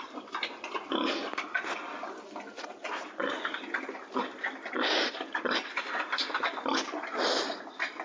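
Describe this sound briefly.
Pigs grunting and snuffling up close in irregular bouts, with several louder grunts scattered through.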